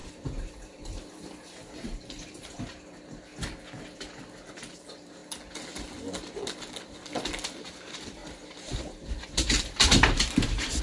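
Dogs playing on a wooden floor: scattered paw taps and scuffles, with now and then a soft, low vocal sound. About ten seconds in comes a louder burst of scuffling as two of the dogs wrestle.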